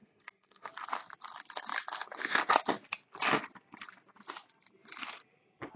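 Foil wrapper of a Bowman Chrome baseball card pack crinkling and crackling as it is torn open by hand. A dense run of rustling peaks about halfway through, and a shorter burst comes near the end.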